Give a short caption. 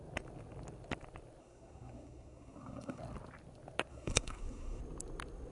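Muffled, steady rumble of a road bike rolling on a wet road, heard through an action camera's sealed waterproof housing. Scattered sharp clicks and knocks sound throughout.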